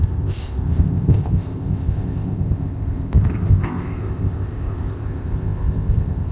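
Road and tyre rumble inside a Lada Vesta Cross driving over a rough, potholed country road, with a couple of knocks from bumps about one and three seconds in.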